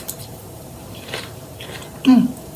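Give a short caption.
A person biting into a battered fried onion ring and chewing it, with a crunch at the first bite and scattered small crunches and mouth clicks after.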